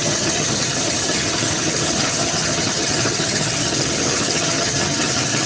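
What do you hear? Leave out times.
Catpower 4226 cordless impact driver boring into an old timber beam with a 20 mm spade bit.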